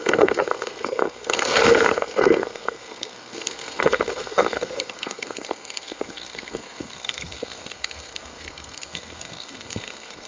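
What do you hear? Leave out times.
Muffled underwater water noise picked up by a submerged camera, broken by short bursts of bubbling and rushing water at irregular intervals.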